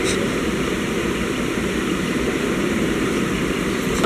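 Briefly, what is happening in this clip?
Steady background rumble and hiss.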